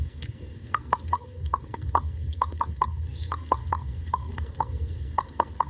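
A quick, irregular series of short hollow clicks, about eighteen in all and often in runs of two or three, starting about half a second in, over a steady low rumble.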